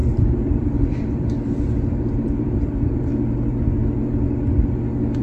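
Steady low background hum, with a few faint light ticks from a vinyl phone skin and its paper backing being pressed and handled.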